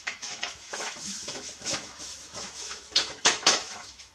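Sheets of paper rustling and sliding as a written page is taken away and a fresh sheet laid down, with a few sharp, crisp rustles about three seconds in.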